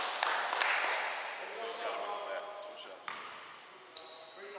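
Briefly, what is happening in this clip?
Basketball being bounced on a hardwood gym floor, with sharp sneaker squeaks and players' voices echoing in the gym.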